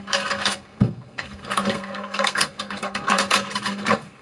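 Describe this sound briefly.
Sheet-metal housing and aluminium reflector of a 400-watt high-pressure sodium flood light being handled. It makes an irregular clatter of clicks, rattles and scraping.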